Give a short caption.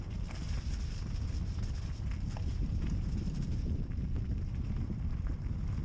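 Wind buffeting a helmet-mounted action camera's microphone while a Norco Aurum downhill mountain bike rolls fast over a gravel and dirt trail, with scattered clicks and rattles from the tyres and bike.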